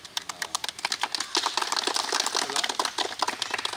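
A group of people clapping, many quick claps that thicken about half a second in, with a few voices mixed in.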